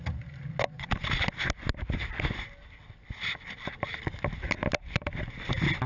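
Irregular sharp knocks and clicks as hands grab and fumble an action camera clamped on an Optimist sailing dinghy. A low rumble comes first, and the knocking starts about half a second in.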